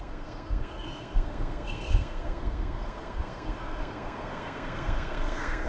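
A steady rumbling noise with a hiss, uneven in loudness, with a few faint short high tones over it.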